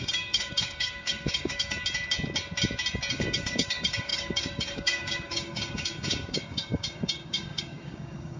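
Railroad grade-crossing bell ringing rapidly and evenly, about four strokes a second, while the crossing gates lower. It stops about seven and a half seconds in, as the gates come fully down, leaving a fainter low steady rumble.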